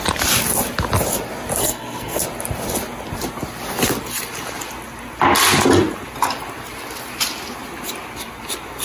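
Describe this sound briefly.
Knife working on a lynx hide over a fleshing board: quiet scraping and small clicks as the hide is cut and handled around the head and ears.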